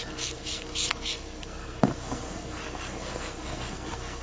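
Trigger spray bottle of all-purpose cleaner squirting about six times in quick succession, then a cloth rag rubbing over a fibreglass roof surface.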